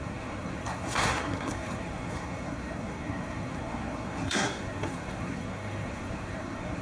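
A kitten hissing twice: two short, sharp spits about three seconds apart, the second shorter and louder than the first. The hissing is a defensive, angry warning.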